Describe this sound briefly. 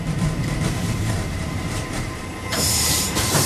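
Oslo SM83 tram running along its track, heard from inside the driver's cab: a steady low rumble of motors and wheels on the rails.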